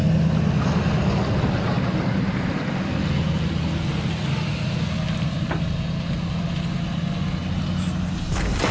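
Pickup truck engine running steadily under load as it pulls a bass boat on its trailer out of the water and up the launch ramp.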